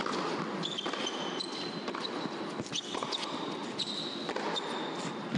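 Tennis rally on an indoor hard court: a sharp racket-on-ball hit or ball bounce every half-second or so, with short high squeaks of shoes on the court, over steady crowd noise.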